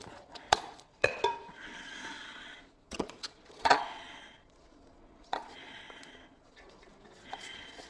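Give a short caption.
Shredded red cabbage rustling as it is handled by the handful from a stainless steel bowl into a glass Kilner jar. Repeated short rustles are broken by sharp clinks and knocks of metal and glass.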